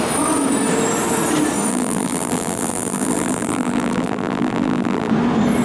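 N700-series Shinkansen train running slowly alongside the platform as it arrives, a steady rumble with a thin high whine over it.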